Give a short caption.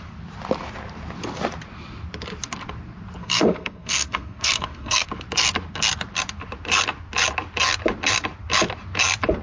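Hand ratchet tightening the clamp that holds a muffler onto a diesel heater's exhaust pipe: a few single clicks.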